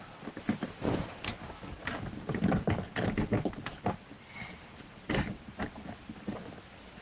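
Irregular metal clicks, knocks and clatter of hands handling a slide-room cable pulley and its bracket, with the loudest knock a little past five seconds in.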